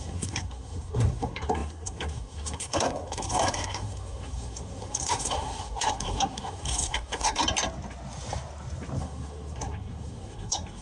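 Irregular metallic clicks and knocks of a bolt being worked by hand at the new front exhaust pipe of a Vauxhall Zafira, trying to catch its thread, with two sharper knocks about three and three and a half seconds in. A low steady hum runs underneath.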